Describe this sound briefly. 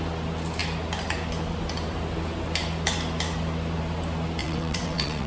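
A spoon scraping and clinking against a ceramic bowl as thick yogurt sauce is scooped out, in irregular light clicks, over a steady low hum.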